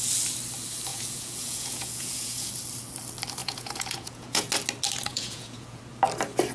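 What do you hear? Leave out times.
A lemonade beverage powder packet torn open at its notch and crinkled in the hands.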